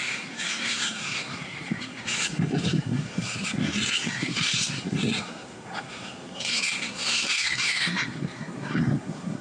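A flock of wild parrots perched in a tree, squawking and screeching in overlapping harsh calls that come in clusters, loudest about six and a half to seven and a half seconds in.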